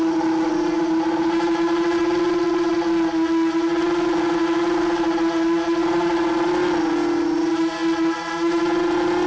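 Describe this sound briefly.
The four Sunnysky 2207 2100kv brushless motors and propellers of a 250-size racing quadcopter whining steadily in flight, heard from on board.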